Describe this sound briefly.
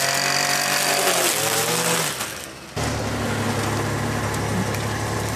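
Petrol brush cutter running, its engine pitch rising and falling as it cuts through weeds.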